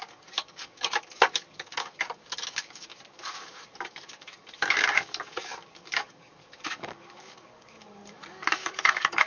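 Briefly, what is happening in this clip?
Workshop work sounds.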